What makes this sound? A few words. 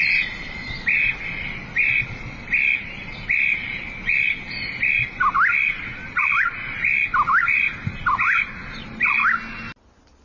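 squawking call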